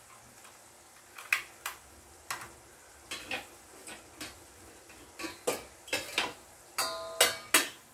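Metal utensil clinking and knocking against a pot or dish: about a dozen sharp strikes starting about a second in, the last few ringing briefly.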